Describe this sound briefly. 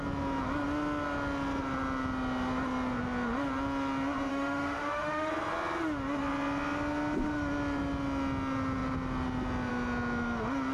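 Sport motorcycle engine running at speed, heard onboard with wind rush. Its pitch climbs slowly and drops back several times as the throttle changes.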